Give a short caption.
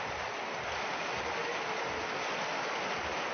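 Heavy rain mixed with hail pelting corrugated metal sheet roofs.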